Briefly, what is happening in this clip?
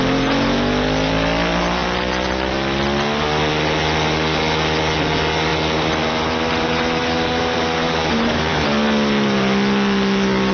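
Onboard sound of a racing motorcycle's engine at full race pace, the revs climbing through the gears and falling sharply on downshifts for the corners several times.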